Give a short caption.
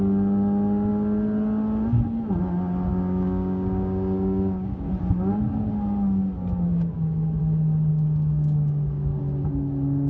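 Honda Fit RS (GE8) 1.5-litre four-cylinder engine heard from inside the cabin, pulling hard in third gear between roughly 4,300 and 5,700 rpm. Its note climbs under throttle and drops quickly several times as the throttle is lifted for corners.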